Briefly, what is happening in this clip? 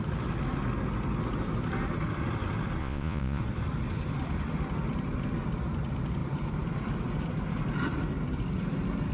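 Stock car race car engines running at low speed, a steady loud rumble.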